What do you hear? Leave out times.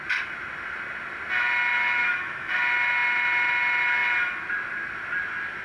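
HO-scale Atlas Genset locomotive's sound decoder blowing two horn blasts through its small onboard speaker.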